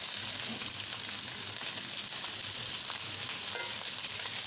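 Shredded boiled chicken sizzling in hot oil in a wok with browned garlic and sugar, a steady sizzle full of small crackles. This is the chicken's second cooking, fried to crisp it.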